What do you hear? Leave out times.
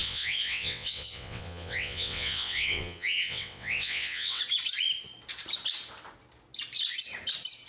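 Several budgerigars chirping in quick runs of short, varied notes, the runs broken by brief pauses.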